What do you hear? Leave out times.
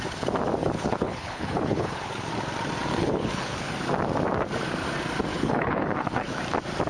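Wind buffeting the microphone over the running engine and road noise of a motorcycle taxi on the move.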